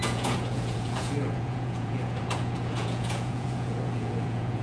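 A steady low electrical hum with half a dozen sharp clicks or taps, bunched in the first second and again around two and a half to three and a half seconds in.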